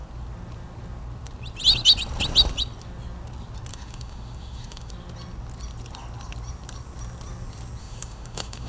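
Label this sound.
songbird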